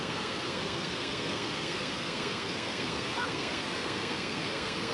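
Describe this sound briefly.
Fast, muddy floodwater rushing in a steady, loud torrent.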